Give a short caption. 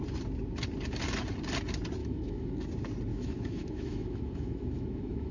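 Steady low rumble of a parked car idling, heard from inside the cabin.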